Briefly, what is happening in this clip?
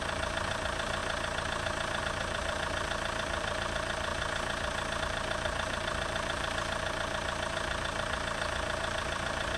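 An engine idling steadily with an even hum.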